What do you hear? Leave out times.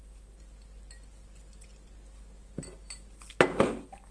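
Light clinks of tableware on a table.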